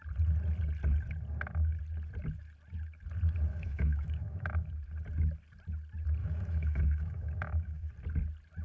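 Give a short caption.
Skin-on-frame rowing wherry under way.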